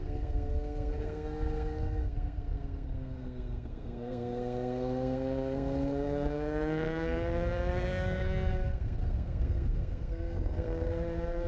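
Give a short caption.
Motorcycle engine heard from the rider's seat, its revs climbing and falling again and again as it pulls through the bends, with sharp drops between the long climbs. A steady low rumble of wind and road runs underneath.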